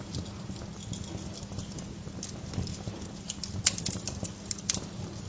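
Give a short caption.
Log fire burning in a fireplace, crackling: irregular snaps and pops, a few of them louder, over a steady low background.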